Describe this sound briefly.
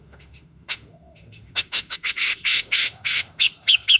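Grey-cheeked bulbul (cucak jenggot) calling in three bouts. Each bout is a rapid string of loud, harsh notes, and the first two run on into a higher buzzy trill.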